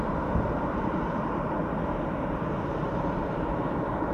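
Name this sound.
jet engine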